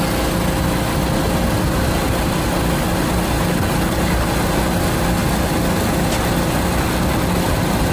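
Large John Deere four-wheel-drive diesel tractor engines running steadily at low revs, a deep even hum.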